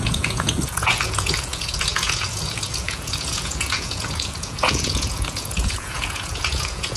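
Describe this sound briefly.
Battered frogs deep-frying in hot oil in a wok: a steady sizzle thick with small crackles and pops.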